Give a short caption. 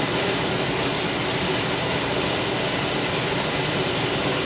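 Breaded green tomato slices sizzling steadily in hot frying oil in a pan, with a few light clicks scattered through it.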